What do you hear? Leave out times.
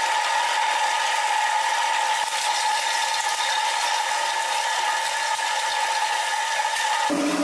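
Electric meatball-dough mixer's motor running steadily with a whine while its paddle churns the dough.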